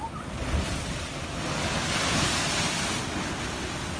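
Ocean surf surging over shoreline rock and pouring into a sea-carved sinkhole, a rushing wash that swells to its loudest about two seconds in and then eases. Wind buffets the microphone.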